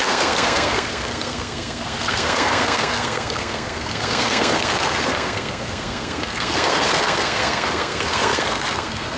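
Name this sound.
sea waves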